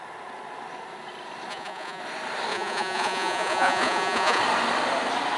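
John Deere 6250R tractor driving past on a road: its six-cylinder diesel engine and tyre noise grow louder, peak about three and a half seconds in, then begin to fade.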